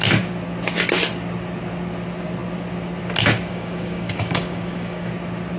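Sharp clicks of a spring-loaded desoldering pump (solder sucker) being cocked and fired while old capacitors are desoldered from a circuit board. The clicks come in two groups about three seconds apart, over a steady low hum.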